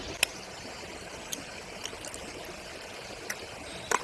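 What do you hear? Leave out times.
Outdoor cooking sounds: a steady hiss with scattered sharp clicks and clinks.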